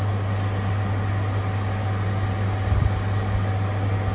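Steady low hum with an even background hiss, like a fan or air conditioner running, with one soft low bump about three seconds in.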